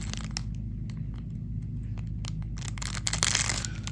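Thin self-sealing plastic bag crinkling and tearing as it is pulled open, with scattered crackles and a louder rustle about three seconds in. A steady low hum sits underneath.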